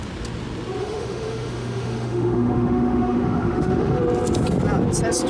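Automatic car wash machinery running, heard from inside the car: a steady wash of noise with a machine hum of several held tones that comes in about two seconds in and grows louder.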